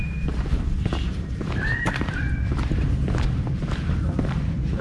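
Footsteps walking on a brick-paved driveway, with scattered light knocks of the steps.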